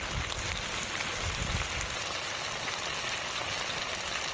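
Marinated chicken drumsticks sizzling steadily in hot oil in a wide pan, with scattered small pops.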